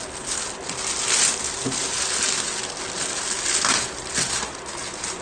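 Clear plastic wrapping crinkling and rustling as it is pulled off a plastic kit box, with several sharp crackles; the loudest comes about three and a half seconds in.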